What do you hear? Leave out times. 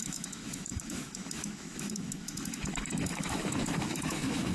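Daiwa Exist 2000 spinning reel being cranked to bring in line, with runs of fine, quick clicks and rattles over a low steady rumble.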